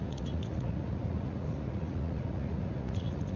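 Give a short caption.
Airliner cabin noise in flight: a steady low roar of engines and airflow.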